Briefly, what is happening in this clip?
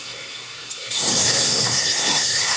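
Electric angle grinder grinding steel, throwing sparks, with a steady high hiss.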